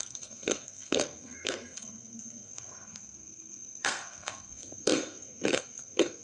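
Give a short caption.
Half-roasted grey clay crunching as it is bitten and chewed: irregular crisp crunches, a handful of them sharply louder than the rest. A faint steady high-pitched whine runs underneath.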